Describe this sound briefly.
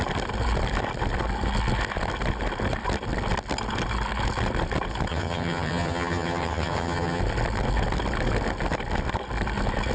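Wind buffeting and rattle on an action camera mounted on a mountain bike riding a rough hill trail.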